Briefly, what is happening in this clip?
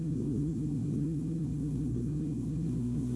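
Harley-Davidson Sportster Forty-Eight's V-twin engine running at speed, its pitch climbing steadily as the bike accelerates.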